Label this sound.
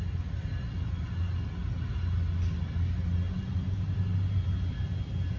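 vehicle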